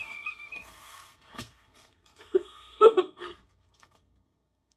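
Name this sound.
laughter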